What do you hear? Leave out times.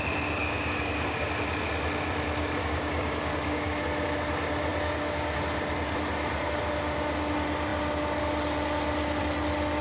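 Eastern & Oriental Express pulling slowly out, its coaches rolling past: a steady droning engine hum over a low rumble.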